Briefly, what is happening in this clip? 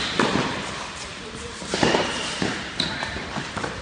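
Rapid footwork on a tennis court: shoes scuffing and squeaking on the surface amid a string of sharp thuds.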